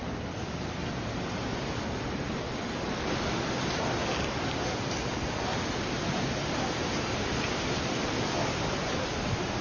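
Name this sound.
noise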